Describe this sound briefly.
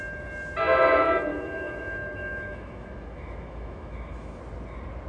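Multi-chime train horn.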